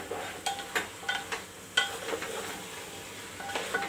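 Chicken and onion sizzling as they are sautéed in a pressure cooker, with a spatula stirring and scraping against the pot. The scrapes and knocks come in short clusters, with a quieter spell a little past the middle.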